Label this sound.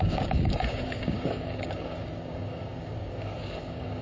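airsoft gun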